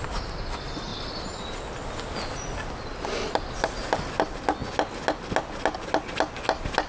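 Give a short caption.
Wooden mallet striking a chisel into a log.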